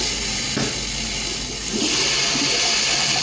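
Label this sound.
water tap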